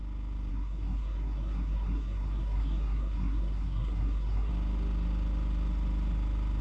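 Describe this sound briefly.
A small sailboat's motor runs steadily under way with an even drone.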